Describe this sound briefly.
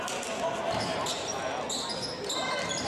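A basketball being dribbled on a hardwood gym floor during play, with repeated short, high sneaker squeaks and a background of voices echoing in a large gym.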